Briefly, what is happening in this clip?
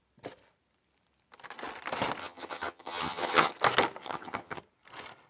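Funko Pop packaging being opened by hand: the cardboard window box and the clear plastic insert crinkling, tearing and clicking in irregular bursts, with short quiet gaps between.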